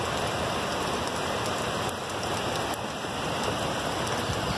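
Steady rain falling on trees and a grassy yard: an even hiss with a few faint drop ticks.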